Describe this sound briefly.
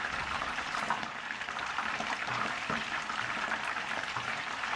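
Whole fish shallow-frying in hot oil in a pan: a steady sizzle with constant small crackles and spatters.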